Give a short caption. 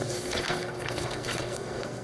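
Steady low room hum, with a few short soft rustles of sheets of paper being handled in the hands.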